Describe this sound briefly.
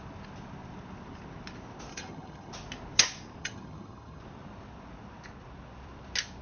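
Scattered clicks and clacks of an AEG mitre saw leg stand's steel arm and mounting bracket being handled and slid along the rail.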